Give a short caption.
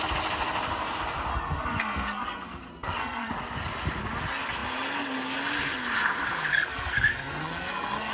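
Drift car's engine revving up and down over and over as the throttle is worked through repeated slides, with tyres squealing and scrubbing on the tarmac.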